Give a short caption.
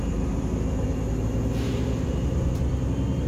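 Inside a moving city bus: the engine and road rumble run steadily, with whining tones that glide up and down in pitch as the bus speeds up and slows. A couple of brief knocks sound from the body.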